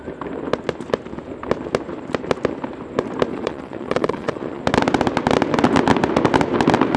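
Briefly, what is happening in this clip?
Aerial fireworks going off.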